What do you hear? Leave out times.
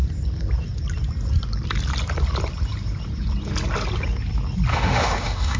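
Shallow pond water sloshing and splashing as a person wades and works a woven fish-catching basket through it.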